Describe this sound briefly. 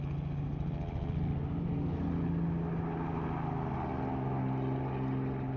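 Engines of a low-flying Robinson R44 helicopter and a Pagani supercar running together.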